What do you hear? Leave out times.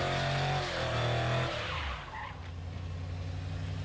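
Square-body Chevrolet C10 pickup doing a burnout: the engine is held at high revs while the rear tires spin and squeal.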